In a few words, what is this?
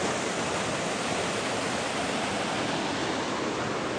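waterfall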